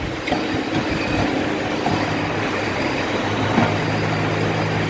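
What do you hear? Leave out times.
Workshop machine motor humming steadily.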